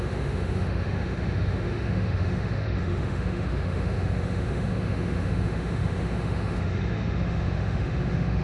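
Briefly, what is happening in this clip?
Steady low rumble of a large towboat's diesel engines pushing a loaded barge tow upriver.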